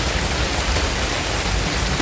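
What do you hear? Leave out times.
Steady rain shower pattering on garden foliage, an even hiss of drops with a low rumble beneath.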